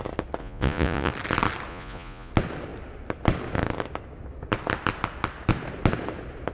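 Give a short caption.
WECO consumer firework battery firing shot after shot.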